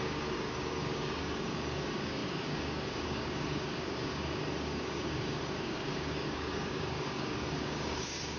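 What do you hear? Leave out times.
Diesel express railcar idling at the platform, a steady low engine drone.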